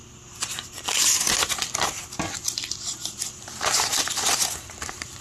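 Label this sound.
paper money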